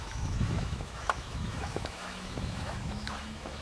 Walking through the public park
Metal railing and park life.
Registred with SONY IC RECORDER ICD-PX440
Italy, 26 May 2018, 15:05